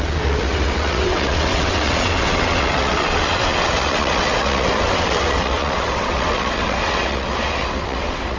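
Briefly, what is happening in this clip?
A local freight train passing close by.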